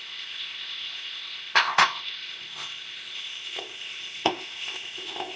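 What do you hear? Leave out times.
Cubed raw chicken sizzling steadily as it fries in butter and ginger-garlic paste in a non-stick pan, with a few sharp knocks as the pieces are tipped in from a container.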